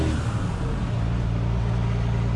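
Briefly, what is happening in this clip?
Caterpillar C15 diesel engine of a Kenworth semi truck pulling away and working up through the gears.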